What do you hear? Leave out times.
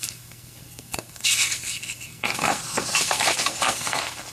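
A folded paper instruction leaflet being unfolded and handled: a couple of light clicks, a short rustle.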